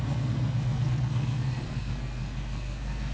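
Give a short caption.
Chevrolet K5 Blazer's engine running steadily at low speed under load as the lifted truck crawls up a steep rock slot, with a low rumble beneath it.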